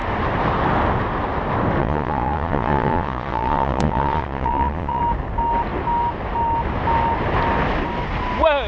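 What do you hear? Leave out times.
Heavy wind buffeting on the microphone of a paraglider in flight.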